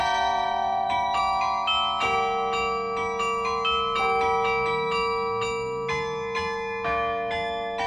Pl. de la République, Bergues, France - Beffroi de Bergues
Beffroi de Bergues - Département du Nord
Maître carillonneur : Mr Jacques Martel